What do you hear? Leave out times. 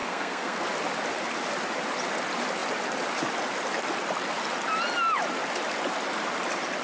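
Shallow river water running steadily over rocks and small rapids.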